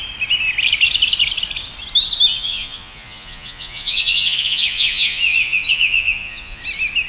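Songbirds singing in woodland: a run of quick chirped and trilled phrases, one after another.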